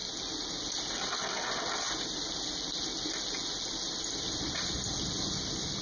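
Steady sizzle of frying oil, with a brief crackly rustle of flour and paper as hands toss pieces of fish in flour, about one and a half seconds in.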